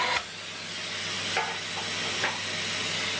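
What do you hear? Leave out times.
Numatic Henry Blue cylinder vacuum cleaner running steadily with its floor nozzle on carpet, its motor humming under a loud rush of suction, with short crackles as oatmeal flakes are drawn up the hose.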